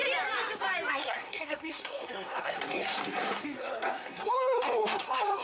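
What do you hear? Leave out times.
Several people talking over one another at a dinner table.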